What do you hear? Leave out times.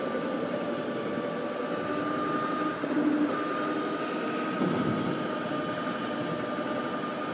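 Electric go-kart motor whining steadily, its pitch drifting slowly as the kart changes speed.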